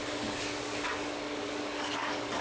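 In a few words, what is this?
hum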